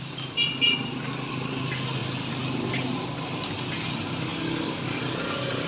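Motor vehicle passing on a wet road, a steady engine hum under tyre hiss that swells through the middle. A couple of sharp clinks about half a second in are the loudest sounds.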